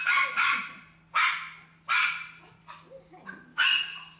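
Dog barking: three quick barks in a row, then single barks about a second or so apart.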